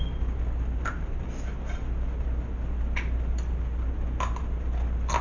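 Eating sounds: sharp wet clicks of lips and mouth, scattered about once a second, as she sucks her fingers and chews seafood boil.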